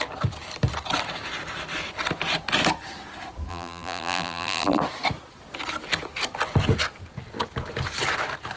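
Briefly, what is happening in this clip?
Cardboard box and clear plastic clamshell packaging being handled and pried open by gloved hands.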